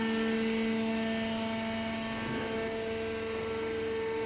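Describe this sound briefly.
Hydraulic baler's electric motor and hydraulic pump running, a steady humming whine with a strong even pitch.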